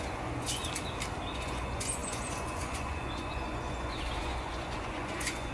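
Steady outdoor background noise with a low rumble, a few faint, brief high chirps from small garden birds, and a few sharp clicks, the loudest just under a second in.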